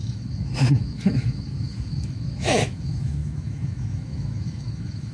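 Insects, likely crickets, chirping steadily in a high, thin drone. Two short human vocal sounds cut across it, one about half a second in and a falling one with a burst of breath near three seconds.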